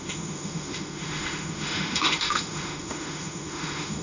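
Steady, thin, high insect trill, like a cricket, from the swamp. A single sharp click comes a little over two seconds in, followed by a few faint ticks, and there is some soft faint rustling.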